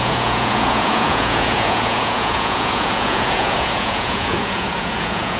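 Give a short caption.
Steady rushing hiss of rain and car tyres on a wet road as vehicles pass.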